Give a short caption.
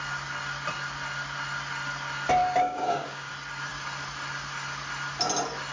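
Stand mixer with a meat grinder attachment running steadily with a hum and a high whine while chicken and vegetables are fed through and pushed down into the hopper.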